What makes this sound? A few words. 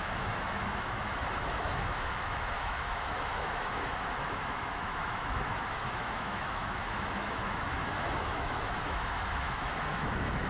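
water slide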